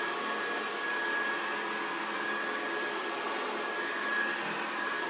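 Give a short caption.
A 1960s Hoover Convertible 70 upright vacuum cleaner running steadily as it is pushed over carpet, with a steady high whine.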